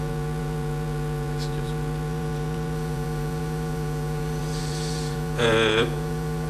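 Steady electrical mains hum from the microphone and sound system. About five and a half seconds in there is a brief voiced sound from the man at the microphone.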